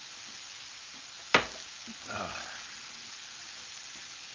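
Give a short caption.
Steady sizzle of Amanita villosa mushrooms dry-frying in nonstick pans with no oil or butter, their water cooking out as steam.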